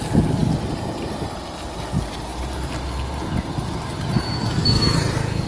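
Wind buffeting the microphone of a camera on a bicycle's handlebars, with short knocks from the bike jolting over a rough, broken road. Motorbike engines pass about halfway through.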